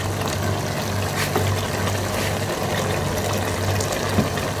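Pork igado stew simmering in a pot on a gas stove: a faint bubbling and hiss of the sauce with small scattered ticks, over a steady low hum.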